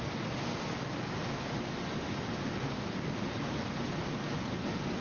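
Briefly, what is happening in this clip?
Steady, loud machinery din inside the machinery deck of the Silver Spade, a Bucyrus-Erie 1850-B stripping shovel, with its heavy machinery running throughout.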